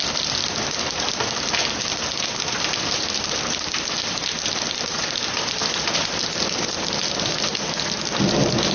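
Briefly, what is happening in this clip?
Heavy rain pouring steadily onto a lawn and standing floodwater, a dense even hiss.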